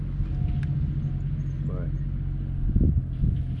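A steady low engine hum throughout, with a short low thump about three seconds in.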